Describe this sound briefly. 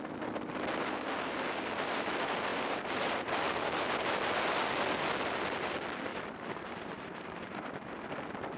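Onboard sound of a 125 cc four-stroke prototype racing motorcycle at speed, its engine pitch climbing and dropping with the throttle.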